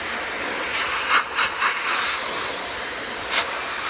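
High-velocity pet grooming dryer blowing a steady rush of air through its hose into a Samoyed puppy's thick coat, working the loose undercoat out before a bath. A few quick ticks sound over it about one and a half seconds in, and one more near the end.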